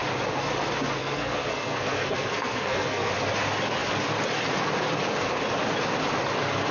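Off-road 4x4 crawling over a rutted, stony mud track, heard from inside the cab: a steady engine drone under constant rattling and knocking of the body and suspension over the rocks.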